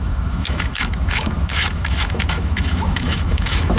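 Small clicks and taps of plastic and metal consumables being handled and fitted onto a plasma cutter torch head as the ceramic shield cup goes on, with two sharper clicks about half a second in.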